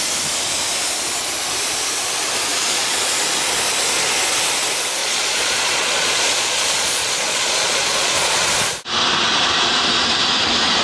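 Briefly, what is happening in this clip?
Steam locomotive letting off steam: a loud, steady hiss.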